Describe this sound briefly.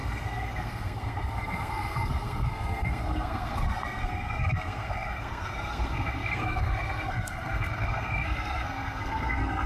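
Motorboat engines running steadily, with a low rumble underneath.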